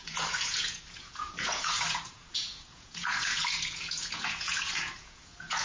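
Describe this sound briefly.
Soapy water sloshing and splashing in a sink basin in irregular bursts as a wet curly wig is squeezed and wrung out by hand.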